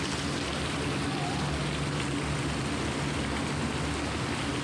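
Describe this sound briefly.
Steady rush of running pool water, with a low steady hum underneath.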